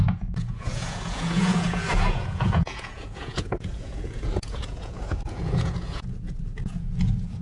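Baking parchment rustling and crackling as it is handled and peeled away from baked pistachio dacquoise sheets, with small clicks and taps throughout.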